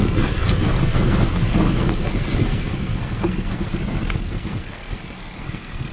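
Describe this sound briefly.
Mountain-bike ride on a rocky trail: wind buffeting the microphone and tyres rumbling and rattling over stones, getting louder and quieter by turns.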